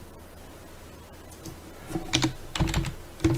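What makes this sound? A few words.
computer keyboard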